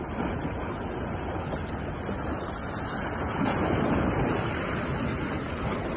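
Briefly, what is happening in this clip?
Small sea waves washing and splashing against shoreline rocks, a steady wash with some wind on the microphone.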